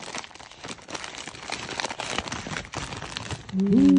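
A packaged curry bun's wrapper crinkling and rustling as it is opened and handled. Near the end, a short held vocal sound, like an "mm" or "ooh", comes in over it and is the loudest part.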